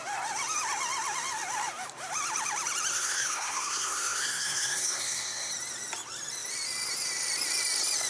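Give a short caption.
Electric motor and drivetrain of an Axial SCX10 RC crawler whining as the throttle is worked.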